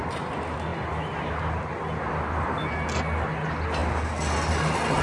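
Steady low hum and rushing noise of a Skyfari aerial tram gondola riding along its cable, heard from inside the open gondola, with a few faint clicks.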